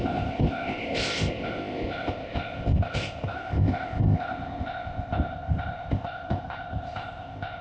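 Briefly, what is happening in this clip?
Japanese level-crossing warning bell ringing continuously. A Nankai 9000 series electric train passes through at speed.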